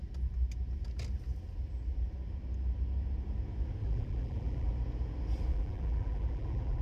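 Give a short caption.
In-cabin driving noise of a Suzuki Grand Vitara: a steady low engine and road rumble.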